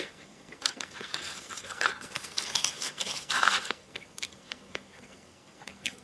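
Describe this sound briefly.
Close-miked bites, chewing and wet mouth sounds of someone eating a soft cream-filled snow-skin mochi (xuemeiniang).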